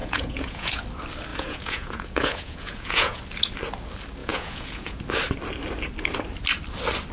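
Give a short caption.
Close-miked chewing of a fried chicken-breast burger: small crunchy bites, wet mouth sounds and swallowing. Later, a glass of iced cola is picked up and drunk from.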